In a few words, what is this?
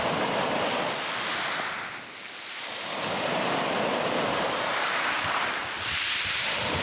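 ocean waves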